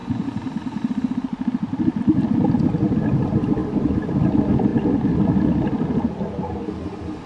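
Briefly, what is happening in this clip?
Scuba diver breathing through a regulator underwater: a brief hiss on each inhale.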